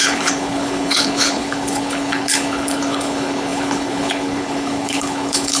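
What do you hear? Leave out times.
Cooked crab shells being cracked, snapped and picked apart by hand while the meat is eaten: irregular sharp cracks and clicks.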